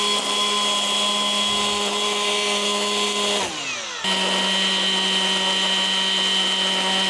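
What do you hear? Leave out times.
Milwaukee dual-battery cordless line trimmer running at speed, a steady high whine as its spinning line cuts grass along an edge.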